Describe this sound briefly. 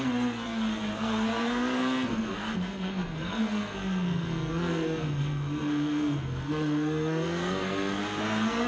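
Race car engine heard from inside the cockpit, run hard. Its pitch repeatedly climbs under acceleration and drops sharply on gear changes and braking for the bends.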